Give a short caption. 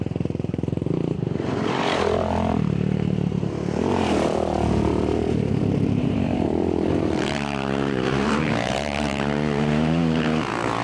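Single-cylinder four-stroke engine of a 2020 Yamaha YFZ450R sport quad, fitted with an aftermarket Rossier full exhaust, ridden hard. Its pitch rises and falls over and over with throttle and gear changes.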